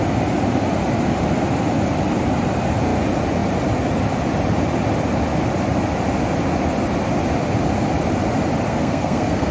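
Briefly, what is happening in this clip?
Floodwater rushing steadily through the open spillway gates of Hirakud Dam and crashing into the churning pool below.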